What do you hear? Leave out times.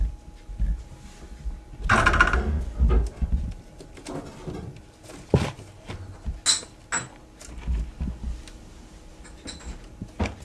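Kittens playing and scuffling: light pattering and scrabbling of small paws on cardboard and floor.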